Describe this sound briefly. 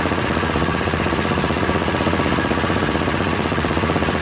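A boat engine running steadily on board, an even mechanical drone that holds the same level and pitch throughout.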